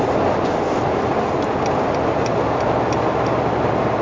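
Cabin noise of a Mercedes-AMG G63 with its V8 bi-turbo cruising steadily at motorway speed, a constant tyre and wind roar. About half-way through comes a short run of light ticks, roughly three a second.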